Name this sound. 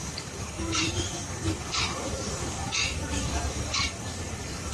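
clock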